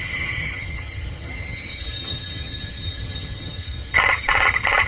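Three short, loud buzzing bursts of full-auto fire, most likely from an airsoft electric rifle (AEG), about four seconds in, over a low rumble of camera movement in the grass.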